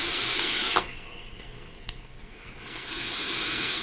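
Air hissing through the open air holes of a Velocity rebuildable atomizer on a vape mod as it is drawn on: one hiss about a second long at the start and a second one near the end.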